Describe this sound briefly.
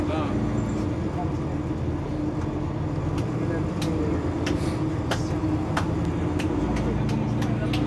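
Mercedes-Benz Citaro C2 hybrid Euro 6 city bus standing at a stop with its diesel engine idling, a steady hum.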